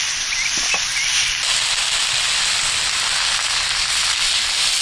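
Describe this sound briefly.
T-bone steak sizzling on a ridged cast-iron grill pan over hot coals: a steady frying hiss that grows louder and softer in stretches.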